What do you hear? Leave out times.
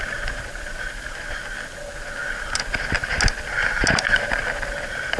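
Mountain bike rolling fast over a dirt singletrack, heard from a camera mounted on the bike.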